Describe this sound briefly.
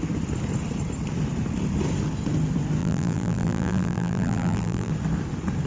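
Trials motorcycle engine running at low revs.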